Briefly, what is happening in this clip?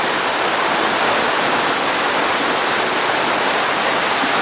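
Muddy floodwater rushing and churning in a swollen creek: a loud, steady rush of water.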